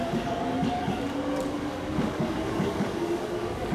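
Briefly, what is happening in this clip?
Keikyu 600 series electric train pulling into the platform and braking to a stop.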